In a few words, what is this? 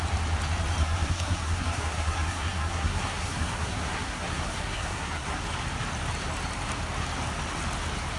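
diesel locomotive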